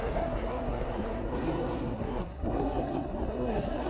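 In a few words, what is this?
skiing wind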